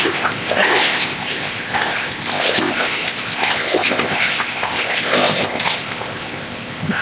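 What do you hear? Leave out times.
River water splashing and sloshing irregularly.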